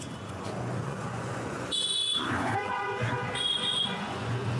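Street traffic: vehicle horns honk several times from about two seconds in, over a low, steady traffic rumble.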